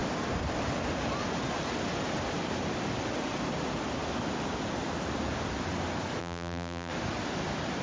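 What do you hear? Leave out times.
Ocean surf breaking and washing up a sandy beach: a steady rush of noise.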